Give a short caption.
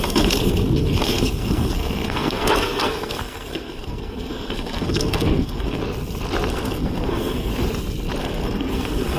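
Wind rushing over the microphone of an Ibis Ripley mountain bike descending dirt singletrack at speed, with tyres on dirt and frequent clicks and rattles from the bike over bumps.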